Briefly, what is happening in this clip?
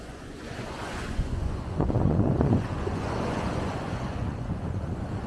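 Sea surf washing up a sandy beach.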